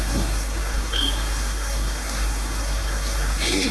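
Steady electrical mains hum with faint room tone, and a short faint high tone about half a second in.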